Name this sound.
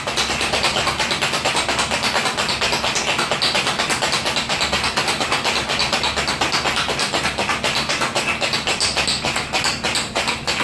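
cocktail shaker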